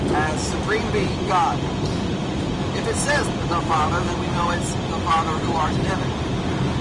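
Steady low rumble of road and engine noise inside a car's cabin, with a man talking over it.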